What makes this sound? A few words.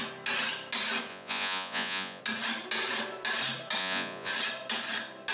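scythe whetstone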